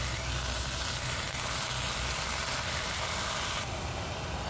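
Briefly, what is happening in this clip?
Bacon sizzling as raw strips are laid one by one onto a hot cast iron griddle over a wood-burning stove.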